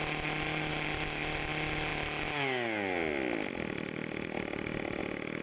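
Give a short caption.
Mitsubishi TL26 26cc two-stroke brush cutter engine running.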